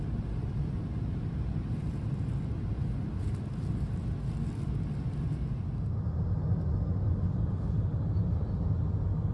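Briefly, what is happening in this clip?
Steady airliner cabin noise of a Boeing 777-300ER in flight: a continuous rumbling hum of engines and airflow, heaviest in the low range.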